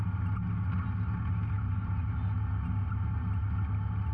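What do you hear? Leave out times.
Off-road vehicle's engine running steadily while being ridden, heard from on board.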